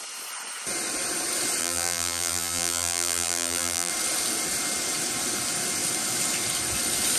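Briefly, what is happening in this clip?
Four shop vacuums running together, a steady rush of air with a faint whine, pulling suction through a 4-inch corrugated hose and a 55-gallon metal drum.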